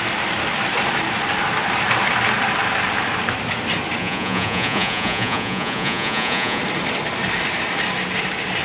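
OO gauge model train, a diesel locomotive hauling a long rake of container wagons, running past on the track: a steady rolling hiss with wheels clicking over the rail joints, the clicks thicker from about three and a half seconds in.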